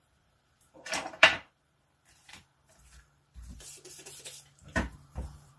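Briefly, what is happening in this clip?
Craft supplies being handled and set down on a desk: scattered light knocks and taps.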